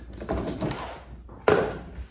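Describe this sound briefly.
Cardboard box being opened and handled by hand.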